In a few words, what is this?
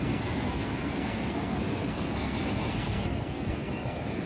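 train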